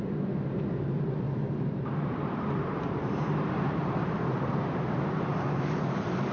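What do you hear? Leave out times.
Suzuki Swift Sport ZC33S's 1.4-litre turbocharged four-cylinder, fitted with an upgraded stock-shape turbo, running hard at speed, heard from inside the cabin as a steady engine drone.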